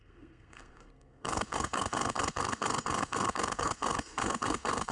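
Polarstar Fusion Engine HPA airsoft M4 firing a fast string of shots, several a second, starting about one and a half seconds in and running for about four and a half seconds.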